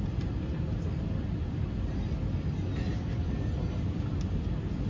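Steady low rumble of engine and airflow noise inside a jet airliner's cabin, heard by the window as the plane descends to land.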